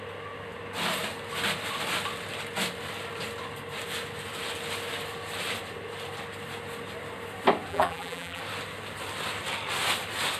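Clothes being pulled from and handled at a wooden wardrobe: soft rustling and light knocks, with two sharp knocks close together about seven and a half seconds in, over a steady hum.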